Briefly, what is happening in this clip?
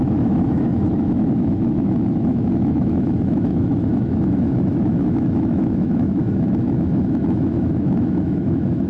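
Inside the cabin of a Boeing 767-300ER rolling out on the runway just after landing.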